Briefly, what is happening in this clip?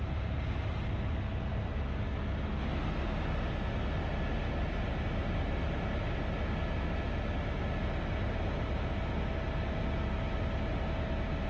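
Helicopter's engine and rotors running steadily in cruise flight, heard from inside the cabin: a loud, unchanging drone with a constant high whine made of several held tones.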